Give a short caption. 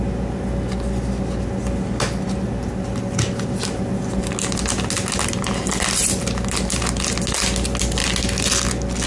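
Trading cards being handled: cards sliding against each other and set down on a playmat.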